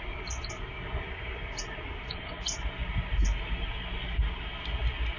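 Short, sharp tick calls of a European robin, about six of them at irregular intervals, over a low steady rumble, with two dull low thumps near the middle.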